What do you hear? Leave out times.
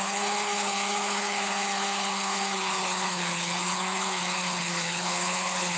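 Two-stroke petrol chainsaw running at full throttle through a tree trunk, its pitch dipping and recovering as the chain loads in the wood.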